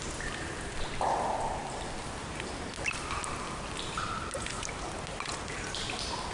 Rakov Skocjan, Słowenia - Cave
Sounds inside cave/Vajkard/International Workshop of Art and Design/Zoom h4n